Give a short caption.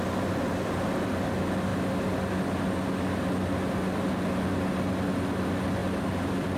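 Aircraft engines and airflow heard from inside the cabin: a steady drone with a low hum, as the plane descends on approach to land.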